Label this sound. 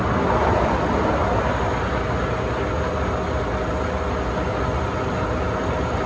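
traffic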